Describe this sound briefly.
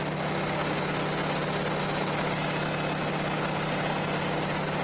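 Noorduyn Norseman's single radial engine running steadily during takeoff and climb, a constant drone with a steady hiss over it.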